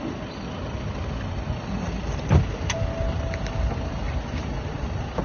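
Steady low rumble of a car, with a single thump about two and a half seconds in and a short, faint steady beep just after three seconds.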